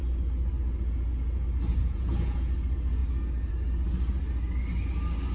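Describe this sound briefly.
Peterbilt 520 garbage truck with a Bridgeport Ranger automated side loader at work.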